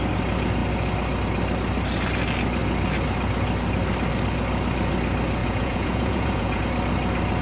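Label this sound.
tractor engine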